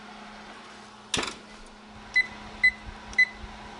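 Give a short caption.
Foil-lined baking tray sliding onto an oven rack.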